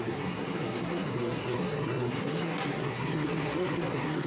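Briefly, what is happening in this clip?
A steady machine hum.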